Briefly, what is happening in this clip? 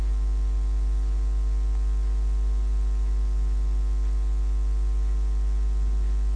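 Steady low electrical hum with a stack of even overtones, unchanging throughout.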